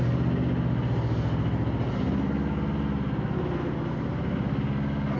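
TCM skid-steer loader's two-cylinder Kubota diesel engine running as the loader drives with its bucket raised. The engine note shifts up and down about one and a half to three seconds in.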